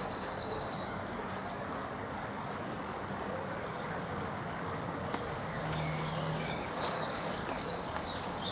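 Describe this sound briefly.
A songbird singing in several bouts of quick, high trilled phrases, over a steady background rush and faint hum.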